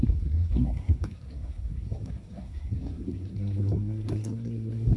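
Water lapping and sloshing against a fishing boat's hull, with small knocks. A low steady hum comes in about halfway through and holds.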